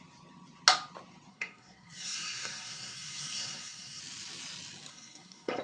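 Green coconut-milk crepe batter sizzling and hissing in a hot non-stick frying pan for about three seconds as it is poured and swirled, starting suddenly about two seconds in. A sharp knock comes about a second in, and a clunk near the end as the pan is set back on the gas burner.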